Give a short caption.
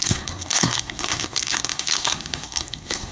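Thin clear plastic parts bag crinkling and crackling as it is cut open with scissors and handled, a run of small sharp crackles and clicks.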